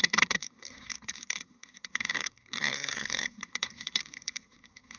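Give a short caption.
Irregular hammer blows on a wooden chair leg and a block clamped against it, each with a short ring, as a stuck glued leg joint is knocked at to drive it apart.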